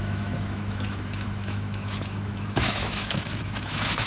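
A few sharp clicks or snips, the loudest about three seconds in and again near the end, over a steady low hum.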